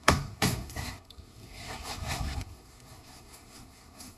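Knife working raw chicken thighs on a bamboo cutting board: two sharp taps of the blade on the board within the first second, then a longer scraping slice through the meat about two seconds in.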